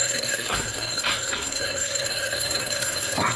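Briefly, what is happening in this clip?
Mechanical alarm clock ringing continuously.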